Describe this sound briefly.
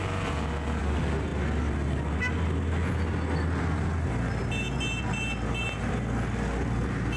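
Several motorcycles and scooters riding past with their engines running, and horns beeping in short quick runs a few times.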